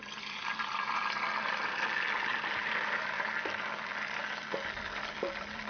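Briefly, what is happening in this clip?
Still-hot garlic oil for mie ayam, with its fried garlic, poured from a frying pan into a small bowl.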